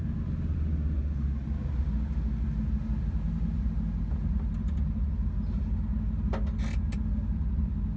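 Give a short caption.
Floatplane's piston engine and propeller running on the water.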